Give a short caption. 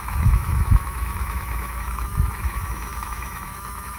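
Small electric motor of a toy sewing machine running with a steady whine.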